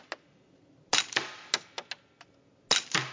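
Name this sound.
suppressed pistol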